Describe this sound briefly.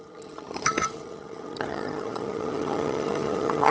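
A few light clicks of a metal fork against a ceramic plate as beef and noodles are scooped up, over a steady low hum that slowly grows louder.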